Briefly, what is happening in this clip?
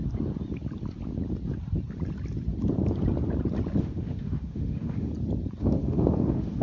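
Paddle strokes of a one-person inflatable kayak.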